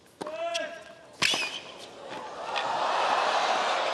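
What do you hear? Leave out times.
Tennis rally on a hard court: sharp racket strikes and ball bounces, with a few short grunts from the players on their shots.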